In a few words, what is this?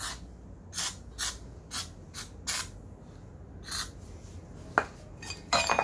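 brake caliper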